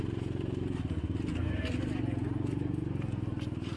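An engine idling close by, a steady low throb that keeps going, with people talking faintly over it.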